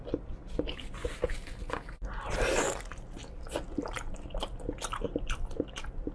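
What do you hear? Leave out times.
Close-miked eating: biting and chewing braised pork knuckle, a continuous run of wet smacking and clicking mouth sounds.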